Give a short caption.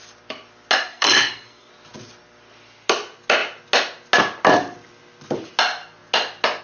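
A mallet knocking apart the glued mortise-and-tenon joints of a teak chair frame.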